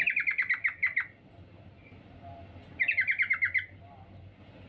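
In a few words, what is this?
bulbul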